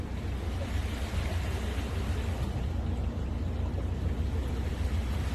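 Steady low rumble under an even hiss of calm sea water.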